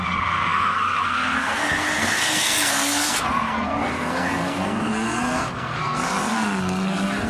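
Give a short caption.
Drift cars sliding around a cone course: engines revving up and down over and over, with several bursts of tyre screech.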